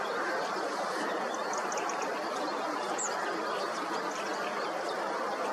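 Steady low background hiss with a few faint, high bird chirps: a short run of them about two seconds in and a single one a second later.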